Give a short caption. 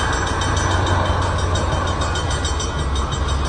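Vintage electric locomotives (Canadian National box motor 6714, being moved by a museum electric locomotive) rolling slowly along the track: a steady low rumble with a faint higher whine.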